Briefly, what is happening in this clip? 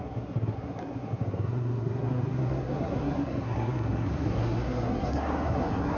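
Yamaha R15's single-cylinder engine accelerating hard up through the gears, revs climbing, with a steady rush of wind noise as the speed builds.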